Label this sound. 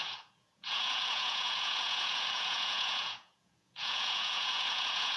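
sewing machine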